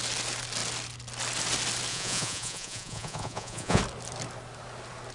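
Clear plastic bag crinkling and rustling as a printer is slid out of its cardboard box by the bag, with one low thump about three and a half seconds in.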